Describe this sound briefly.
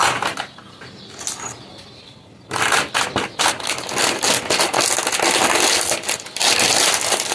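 A packet of Kurkure snacks crinkling as it is handled.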